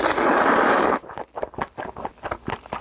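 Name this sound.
noodle slurping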